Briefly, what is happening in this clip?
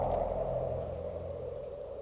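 Closing film score: a sustained low drone of steady held tones.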